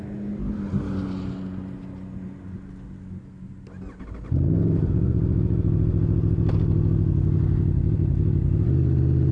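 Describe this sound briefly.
2019 Aprilia Tuono V4 1100 Factory's V4 engine, stock exhaust, idling quietly.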